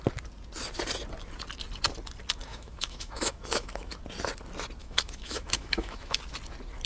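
Close-up eating of spicy crayfish meat: biting and chewing with many sharp, irregular wet crunches and mouth clicks.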